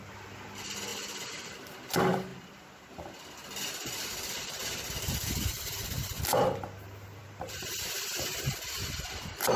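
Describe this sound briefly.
Cleaver chopping through a carrot into a thick wooden chopping block.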